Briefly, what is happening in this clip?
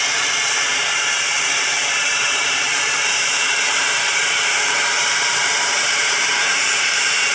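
Cessna Citation XLS twin-turbofan business jet taxiing close by, its engines at taxi power giving a loud, steady hiss with a thin high whine.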